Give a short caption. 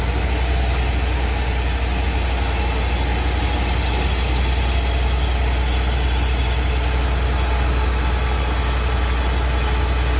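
Kubota DC105X combine harvester's diesel engine running steadily with a low hum as the machine crawls along on its tracks.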